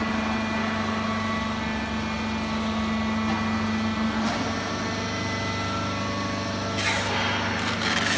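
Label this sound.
packing tape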